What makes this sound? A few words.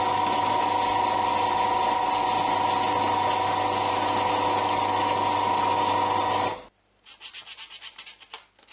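wood scraping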